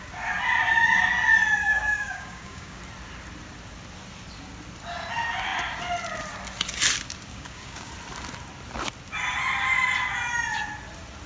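Rooster crowing three times, each crow a second or two long and about four seconds apart, with one sharp click about six and a half seconds in.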